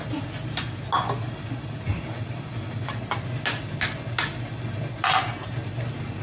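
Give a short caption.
A handful of sharp clicks and taps: a metal fork tapped against an egg to crack its shell over a stainless steel bowl, with the bowl set down on the counter.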